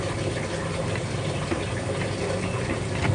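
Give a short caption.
Coconut-husk chunks and charcoal handled and pressed into a terracotta pot: faint rustling with a few light clicks scattered through, over a steady low background hum.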